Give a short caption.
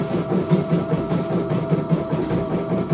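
CNY E900 computerised embroidery machine stitching a design on hooped fabric: a rapid, even needle rhythm with a steady motor hum.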